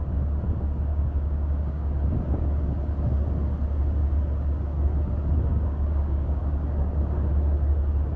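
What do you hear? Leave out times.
Steady low drone of a large car ferry's engines, with a rushing of wind and water over it on the open deck.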